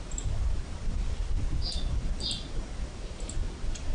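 A few faint computer mouse clicks, short and spaced irregularly, over a low steady room hum.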